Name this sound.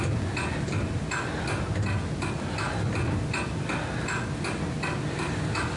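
ticking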